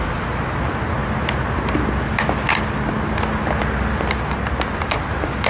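High-heeled shoes clicking on paving as a woman walks, a sharp click about every half second, over a faint steady hum.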